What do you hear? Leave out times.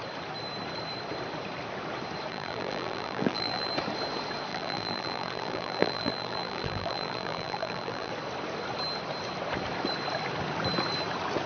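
Shallow creek water running and trickling over rocks in a steady rush.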